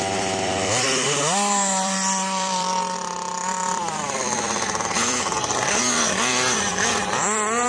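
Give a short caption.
1/5-scale gas RC buggy's small two-stroke engine revving up and down over and over as the throttle is worked, with sharp climbs in pitch between stretches of steadier running.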